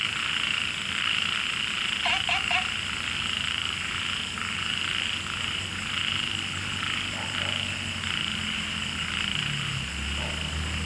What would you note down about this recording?
Frogs chirping, Wetland, Zoom H2n MS+XY